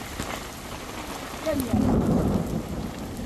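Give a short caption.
Heavy rain falling steadily on a tent's plastic sheeting.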